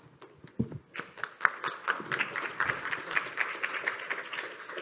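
A small audience applauding. The clapping starts about a second in, holds steady, and tapers off near the end.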